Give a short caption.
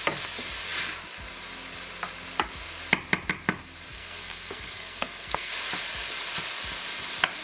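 Minced beef and onions sizzling as they brown in a stainless steel frying pan, stirred and scraped with a wooden spoon. Two quick runs of sharp knocks.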